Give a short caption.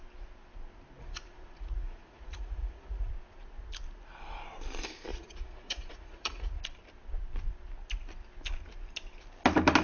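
Close-miked eating sounds: chopsticks clicking against plates and bowls, chewing and wet mouth sounds.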